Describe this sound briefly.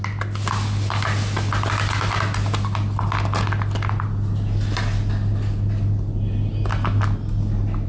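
Plastic wrapping of egg-shaped chocolate candies being handled and torn open.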